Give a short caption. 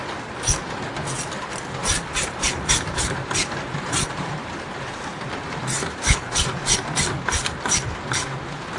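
Ratchet wrench with a 5/16 socket clicking as a fastener on the cut-off saw's carburetor is tightened down snug. A few single clicks come first.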